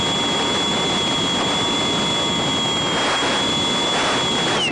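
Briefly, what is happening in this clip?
Electric motor and propeller of an EasyStar RC plane, heard from on board with heavy wind rush.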